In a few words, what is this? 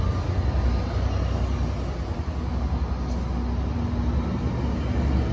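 train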